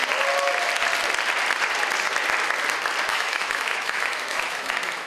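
Audience clapping, a steady round of applause that dies away near the end.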